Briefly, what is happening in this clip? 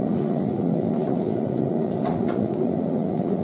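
A steady low rumbling hum with no change in level.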